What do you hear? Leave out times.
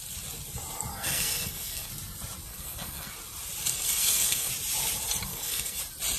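Food sizzling softly in a pan on a wood stove, a steady hiss that swells and fades, with a few light clicks.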